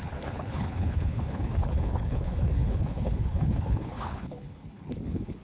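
Low rumbling noise of wind buffeting the microphone, dropping away about four and a half seconds in to a quieter background with a few faint knocks.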